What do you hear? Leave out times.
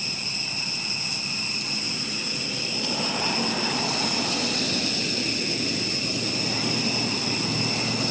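Steady high-pitched shrill of insects, several constant tones held without a break.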